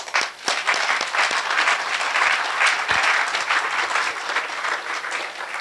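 Audience applauding. It starts suddenly with a few sharp claps, fills out into steady applause and thins out near the end.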